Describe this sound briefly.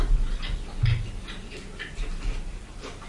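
Close-miked chewing and crunching of crispy fried chicken and fries, a run of irregular crisp clicks.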